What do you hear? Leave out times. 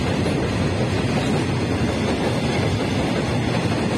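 Long goods train of open box wagons rolling past at close range on the next track: a steady, loud rumble of steel wheels on the rails.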